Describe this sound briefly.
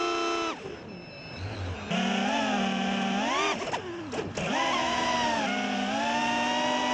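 Quadcopter drone's electric motors and propellers whining, the pitch rising and falling with the throttle as it chases and banks.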